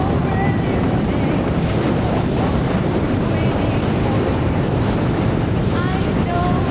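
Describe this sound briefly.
Jet ski running at speed on the sea: engine and rushing water spray under heavy wind buffeting on the microphone.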